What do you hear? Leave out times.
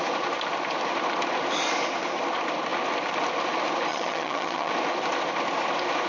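Rain falling steadily in a thunderstorm, an even hiss with faint patters of drops.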